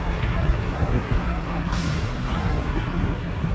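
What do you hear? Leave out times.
Street traffic: the steady low rumble of passing road vehicles.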